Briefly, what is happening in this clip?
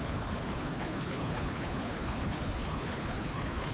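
Water from a small waterfall and fast river current rushing into a rocky pool.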